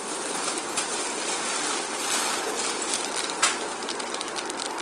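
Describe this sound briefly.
Clear plastic toy packaging rustling and crinkling as it is handled.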